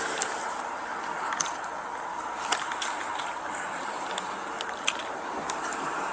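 Steady outdoor background hiss on a body-worn camera microphone, with a dozen or so faint scattered clicks and rustles as the wearer shifts and turns.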